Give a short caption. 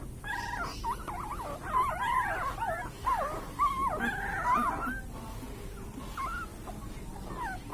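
Newborn puppies whimpering and squeaking in their sleep.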